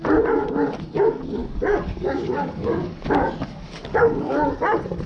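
Kangal shepherd dogs barking and yelping in a rapid string of short calls, the noise of dogs squabbling among themselves.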